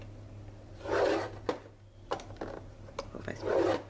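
A bone folder drawn along the groove of a paper-crafting score board, scoring card stock: two scraping strokes, one about a second in and one near the end, with a few light taps between.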